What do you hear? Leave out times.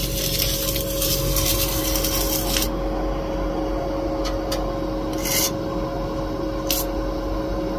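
Stick welding with a 7018 rod on a small 110-volt inverter welder. A few brief crackles come as the rod is struck.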